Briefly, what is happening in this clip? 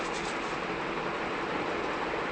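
Steady, even background noise of a small room.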